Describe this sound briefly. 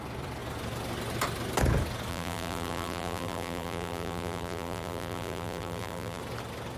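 Hino heavy truck's diesel engine idling steadily, a low, even hum.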